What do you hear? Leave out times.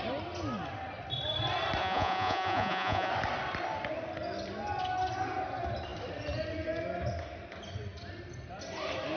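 Basketball bouncing on a hardwood gym floor as players dribble during a game, with many sharp knocks and players and coaches calling out.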